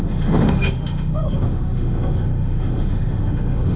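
Off-road buggy's engine running steadily, heard from the driver's seat as it drives along a dirt track, with a brief louder rush of noise about half a second in.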